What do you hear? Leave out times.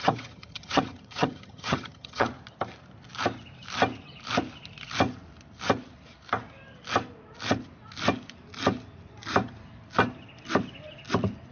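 Stainless steel cleaver chopping lettuce on a bamboo cutting board.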